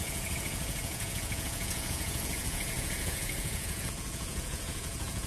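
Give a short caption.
Several motorcycle engines idling steadily together, a low, evenly pulsing rumble.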